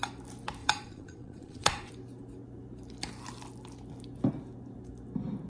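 Metal spatula tapping and scraping against a glass baking dish while cutting out and lifting a serving of baked pasta casserole: several sharp clicks in the first two seconds, then softer scraping and a duller knock, with a soft squish near the end as the portion comes free.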